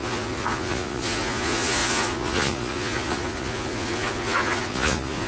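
A sponge soaked in thick grout paste being squeezed and pressed by gloved hands in a plastic tub, wet squishing throughout with several short sharp squelches spaced through it.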